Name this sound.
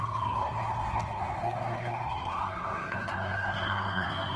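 siren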